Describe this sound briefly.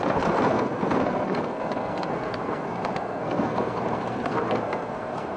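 Safari vehicle driving over rough ground off-road.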